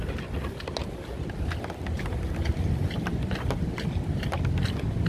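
Rainy city street ambience: a steady low rumble of traffic and wind on the microphone, with scattered sharp ticks throughout.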